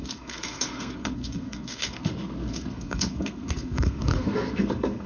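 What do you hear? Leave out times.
Scattered plastic clicks, taps and rustles from handling the clear plastic lid and parts of a new Insignia portable ice maker.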